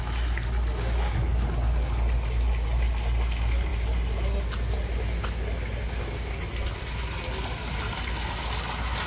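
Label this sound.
water splashing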